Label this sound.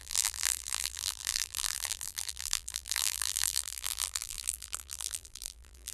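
plastic bag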